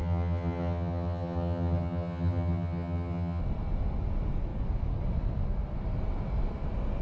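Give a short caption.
Wind rumble on the camera's microphone while riding a 2018 Yamaha YZF-R3 at road speed, with the bike's parallel-twin engine running steadily underneath.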